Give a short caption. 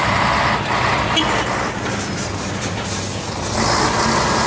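Heavy six-wheel military trucks driving past one after another, the engine and tyre noise swelling and fading with each pass.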